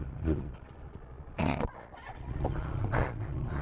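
Sport motorcycle engine running low and steady at parking-lot pace, growing a little louder about two and a half seconds in. There is a short rush of noise near the middle and another about three seconds in.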